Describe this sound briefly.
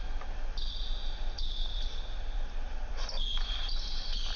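A basketball dribbled on a hardwood gym floor, bouncing repeatedly, over a steady low hum and a high-pitched whine.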